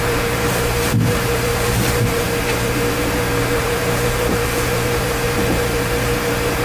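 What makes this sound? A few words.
mains hum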